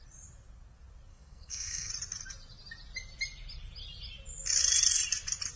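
Birds chirping, with short high notes scattered through, and two bursts of hissy, high-pitched sound, one about one and a half seconds in and a louder one near the end.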